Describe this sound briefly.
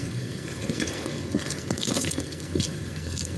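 Footsteps on a gritty concrete slab: scattered crunches and clicks.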